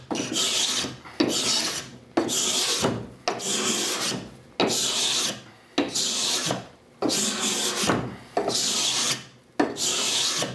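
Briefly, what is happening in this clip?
Stanley No. 80 cabinet scraper pushed hard along a mahogany board.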